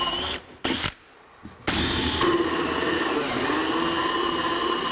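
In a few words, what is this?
drill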